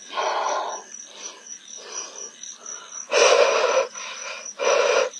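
A person breathing heavily close to the microphone: a few loud, rushing breaths about half a second each, the loudest starting a little before three and a half seconds in, over a faint steady high-pitched trill.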